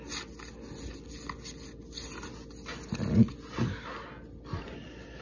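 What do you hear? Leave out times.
Trading cards handled and squared up into a stack, with a few soft knocks.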